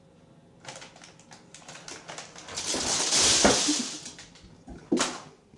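A crinkly plastic cat-treat packet (Dreamies) rustling and crackling as a cat claws and drags it. It starts as scattered crackles about half a second in and grows to a loud crinkle in the middle, with one more sharp crackle near the end.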